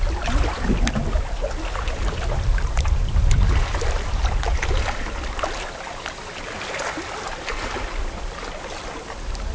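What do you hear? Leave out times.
Lake water lapping and splashing in small irregular slaps.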